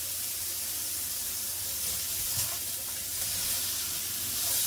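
Julienned carrots sizzling as they stir-fry in an oiled nonstick pan, with a metal turner stirring through them; a light tap about two and a half seconds in.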